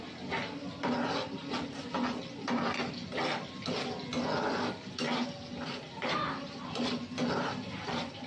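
A metal spoon stirring coconut-milk stew in a pan, scraping and knocking against the pan in repeated strokes, about one to two a second.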